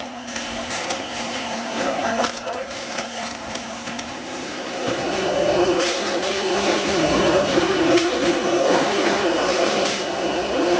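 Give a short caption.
MDC horizontal form-fill-seal packaging machine running as it forms, fills and seals rigid HIPS trays.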